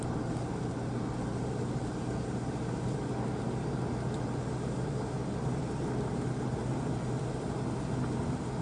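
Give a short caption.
A moving car's steady road and engine noise, heard from inside the cabin: a continuous low drone with tyre and wind rush.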